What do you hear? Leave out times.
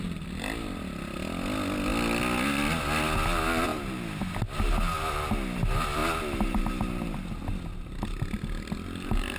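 Motocross bike engine revving hard and easing off again and again.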